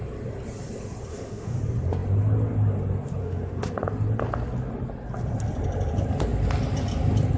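Mercedes-Benz Citaro Facelift city bus engine heard from inside the cabin, running low at first, then getting louder from about a second in as the bus pulls away. A few clicks and rattles come from the cabin around the middle.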